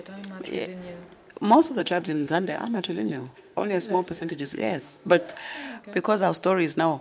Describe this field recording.
The recording with Mulenga Kapwepwe took place in the busy offices of the National Arts Council of Zambia in Lusaka, which underscores Mulenga’s stories with a vivid soundtrack; even the Lusaka-Livingstone train comes in at a poignant moment. The interview is a lucky opportunity to listen to Mulenga, the artist, poet, author, researcher, playwright and storyteller she is. She offers us an audio-tour through a number of her stage productions, their cultural backgrounds and underlying research. Mulenga Kapwepwe is the chairperson of the National Arts Council Zambia (NAC), sits on numerous government and international advisory panels, and is the Patron of a number of national arts and women organisations.